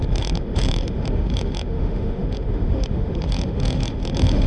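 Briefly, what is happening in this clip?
Wind rushing over the microphone of a camera mounted on a road bike descending a street, with the rumble of the ride and frequent short crackles. It gets a little louder as the bike speeds up.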